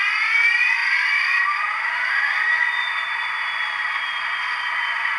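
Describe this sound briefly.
Model locomotive sound decoder (Soundtraxx Tsunami) playing an EMD diesel engine starting up through the model's small speaker.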